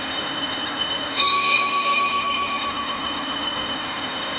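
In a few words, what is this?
altar bell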